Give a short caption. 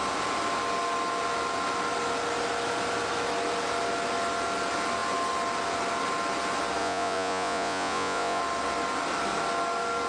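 PVC sheet extrusion line running: a loud, steady industrial machine din with several steady whining tones from its motors and drives.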